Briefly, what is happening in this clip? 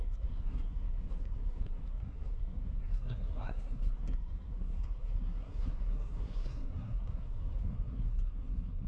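Steady low rumble of a motor vehicle driving, with faint voices a few times.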